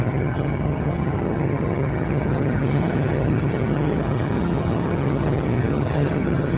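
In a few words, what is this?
machine drone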